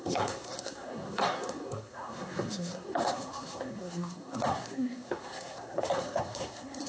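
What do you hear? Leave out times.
Pestle pounding and grinding shallots and garlic in a mortar.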